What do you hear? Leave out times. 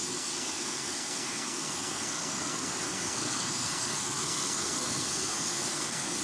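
Electric blowers of a french fry air-drying and de-oiling machine running, a steady loud rush of air blasting through the nozzles onto the fries on the mesh conveyor, with a faint steady whine.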